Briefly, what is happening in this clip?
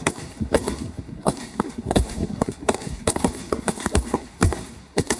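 A 100-shot, 20 mm calibre consumer fireworks cake firing in rapid succession.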